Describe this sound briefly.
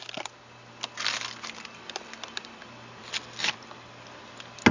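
Packed freezer frost and ice crunching and breaking as a hand digs through it, with plastic food bags crinkling.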